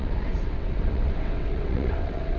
from Metropolitan Park station to Ciaotou Sugar Refinery station
Kaohsiung City, Taiwan, 16 May